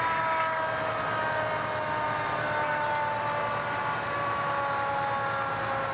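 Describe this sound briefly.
A fire engine's mechanical siren winding down, its wail falling slowly and steadily in pitch, over the steady hum of idling fire engines.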